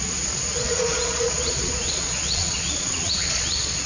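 Forest ambience: a steady, high-pitched insect drone, joined about halfway through by a bird's quick run of short rising chirps, several a second.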